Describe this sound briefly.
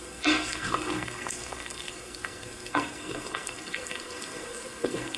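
A wooden spoon stirs sacchetti pasta through a thick egg-and-cheese carbonara sauce in an enameled cast-iron pot, making soft wet stirring sounds.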